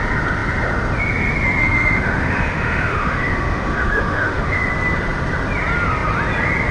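Cockatiel whistling: a run of short warbled whistles with quick rising and falling glides, over a steady background hiss.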